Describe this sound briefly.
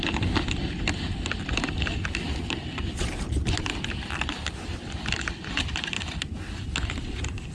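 Close handling noise on a small kayak: scattered clicks, knocks and rubbing from fishing tackle and the hull, over a steady low hum.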